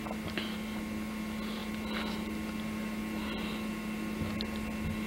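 Steady low electrical hum with faint hiss and a few faint clicks: the background noise of the recording between narration lines.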